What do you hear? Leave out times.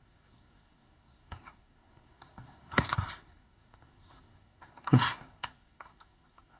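Screwdriver and hands working on the metal blade guard and arbor of an Iskra handheld circular saw: scattered knocks and clinks.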